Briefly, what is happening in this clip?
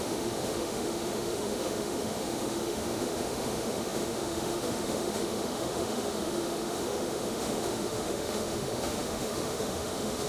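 Steady jet aircraft noise: a loud, unbroken drone of engines and rushing air, as heard from inside an aircraft flying with the formation.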